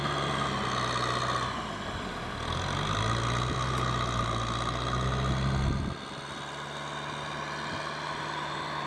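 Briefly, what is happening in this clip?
Farm tractor's diesel engine running under varying load, its note rising and falling as the revs change.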